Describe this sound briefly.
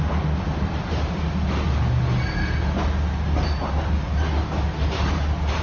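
Passenger train pulling slowly out of the station, heard from on board: a steady low rumble with wheels clacking over rail joints.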